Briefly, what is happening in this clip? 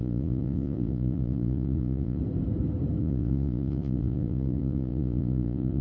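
Steady cabin roar of an Airbus A320neo in its climb, heard from a window seat over the wing: engine and airflow noise, deep and unbroken, with a faint steady tone running through it.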